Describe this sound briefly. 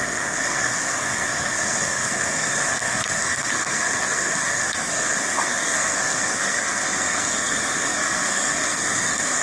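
Steady outdoor hiss of ambient noise.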